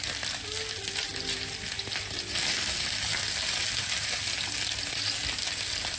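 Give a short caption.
Chicken drumsticks sizzling in hot oil in a nonstick frying pan.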